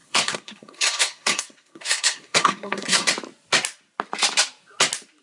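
Air gun firing a rapid string of sharp cracks, about two or three a second.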